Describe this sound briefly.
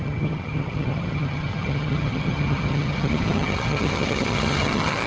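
Boeing 737 jet airliner taking off at full thrust.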